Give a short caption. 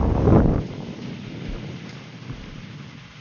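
Wind buffeting a phone's microphone.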